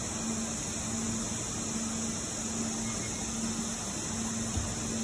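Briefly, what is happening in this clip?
Steady machinery noise on a factory floor.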